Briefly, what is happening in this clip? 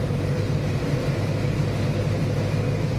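Ford 347 stroker small-block V8 running on an engine dyno.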